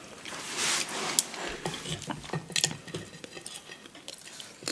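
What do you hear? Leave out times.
Close-miked eating sounds of instant noodles.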